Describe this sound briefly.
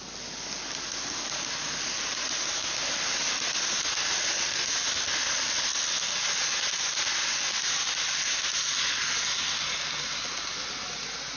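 Greenmax N-gauge Keikyu New 1000 series model train running on TOMIX canted track: a high, hissing rolling noise of the motor and wheels with small clicks. It swells as the train nears, dips.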